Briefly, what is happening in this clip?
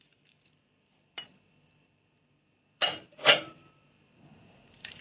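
Metal fork clinking against a china plate and a metal baking pan while small fish are scraped and spread out.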